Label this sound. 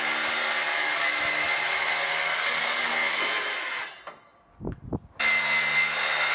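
track saw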